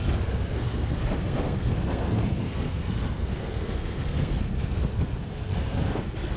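Strong wind buffeting the microphone: a steady low rumble with no clear breaks.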